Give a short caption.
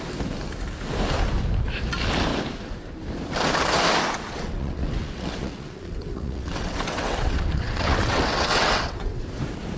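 Wind buffeting the microphone in a steady low rumble.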